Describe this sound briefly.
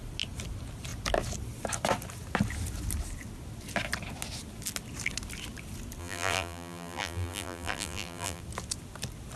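Fingers poking and pressing glossy slime, giving many small, irregular pops and clicks, with a few louder snaps.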